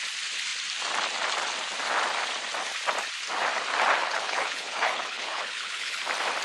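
Water running and splashing over rocks: a steady splashing hiss with irregular louder surges.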